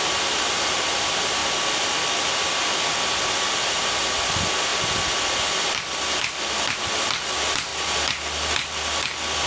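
Hand hammer striking a red-hot railroad spike laid on a granite-rock anvil, starting about five and a half seconds in at about two sharp blows a second, nine in all. Under it a steady hiss from the hair dryer blowing air into the forge.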